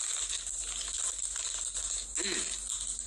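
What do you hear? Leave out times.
Plastic popcorn bag crinkling and rustling in quick, irregular crackles as it is handled.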